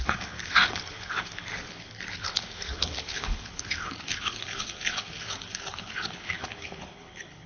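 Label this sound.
cat chewing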